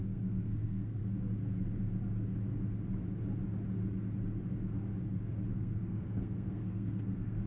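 Steady low drone inside the cabin of a Boeing 777-200ER airliner: engine and air-conditioning noise with an even hum and rush.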